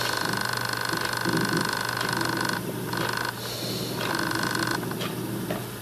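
A person's wheezy breathing close to the microphone: a steady, faint whistling tone that breaks off twice, typical of congested bronchi.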